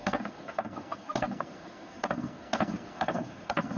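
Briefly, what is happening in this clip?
Cleaver chopping grilled meat on a wooden chopping block.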